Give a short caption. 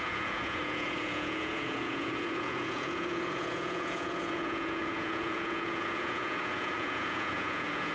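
Car running at highway speed heard from a camera mounted on the outside of the body.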